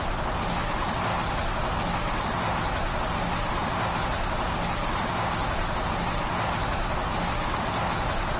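Steady outdoor background noise with a faint low hum underneath and no distinct events.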